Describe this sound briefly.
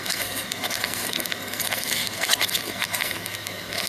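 Origami paper crane being handled and unfolded: irregular paper crinkles and rustles, with several louder bursts of crinkling, over a faint steady hum.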